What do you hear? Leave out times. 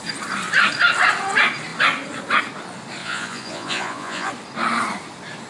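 Dogs barking in play.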